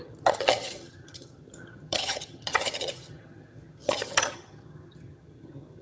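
A spoon clinking and scraping against the inside of a metal pressure-cooker pot while stirring salt into uncooked rice and jackfruit: four short clinks spread over about four seconds.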